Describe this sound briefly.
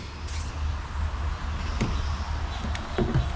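Scattered plastic clicks and knocks as a battery pack is worked loose and pulled out of its compartment in the underside of a Sunseeker Orion X7 robotic lawn mower.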